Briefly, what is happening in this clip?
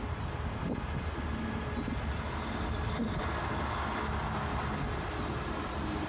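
Steady low rumble of road traffic.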